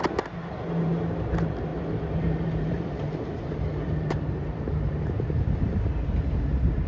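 Steady low vehicle rumble with a held low hum, broken by a few sharp clicks; an electric subway train is approaching from a distance.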